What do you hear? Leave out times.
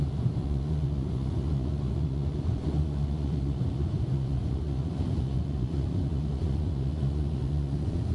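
Steady cabin noise inside an Avro RJ85 (BAe 146 family) on approach with its flaps extended. A low, even rumble of airflow and its four turbofan engines runs throughout, with a faint high whine above it.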